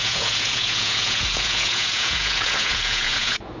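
Bacon sizzling steadily in a frying pan, with a few light clicks as the strips are turned. The sizzle cuts off suddenly near the end.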